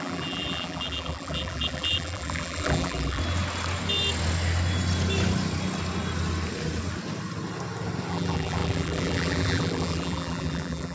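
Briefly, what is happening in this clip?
Heavy diesel earthmoving machinery running steadily, mixed with passing road traffic.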